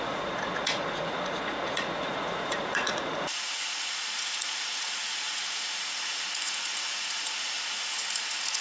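Light metallic clicks and small rattles of a metal laptop drive bracket with an SSD in it being handled with a screwdriver, faint and sparse, with a few quick clusters in the second half, over steady low hiss.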